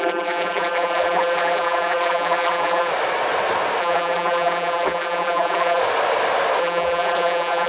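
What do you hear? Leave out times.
Passenger train carriage running at speed, heard from inside: a steady rush of wheel-on-rail noise and air, with an occasional faint knock.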